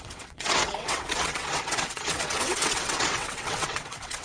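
Plastic packaging crinkling and rustling as it is handled and opened. A dense run of crackles starts about half a second in.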